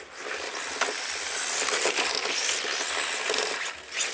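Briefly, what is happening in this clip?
Electric 1/10 RC drift car with a brushless motor running on asphalt close by.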